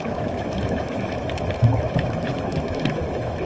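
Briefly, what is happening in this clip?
Scuba diver's regulator breathing heard underwater: five short, hissing inhales with a reedy tone, between long, rumbling gurgles of exhaled bubbles.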